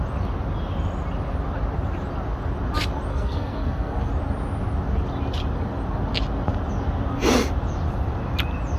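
Outdoor ambience: a steady low rumble with a few short, sharp clicks, the loudest about seven and a half seconds in, and faint high chirps.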